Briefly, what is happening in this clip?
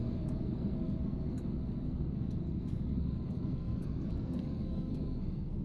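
Steady low rumble of a road vehicle driving, heard from inside the cab, with a faint steady hum above it and a few light clicks.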